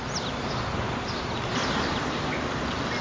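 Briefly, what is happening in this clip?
Outdoor garden ambience: scattered short bird chirps over a steady background hum.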